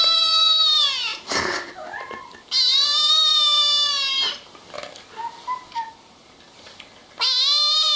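Grey-and-white kitten meowing: three long, loud meows, one at the start, a second about two and a half seconds in, and a third near the end.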